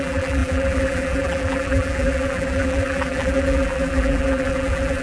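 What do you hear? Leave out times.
Steady electrical hum and whine from the recording setup: a constant high tone over a lower tone and a low hum. A few faint clicks from the mouse come through as spline points are picked.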